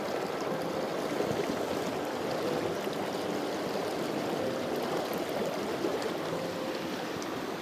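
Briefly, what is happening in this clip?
Shallow mountain creek running over rocks: a steady rush of flowing water.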